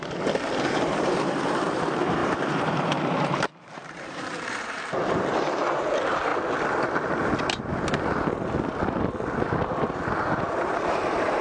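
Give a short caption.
Skateboard wheels rolling on rough asphalt, with several sharp clacks of the board being popped and landing. The rolling noise drops out suddenly a few times.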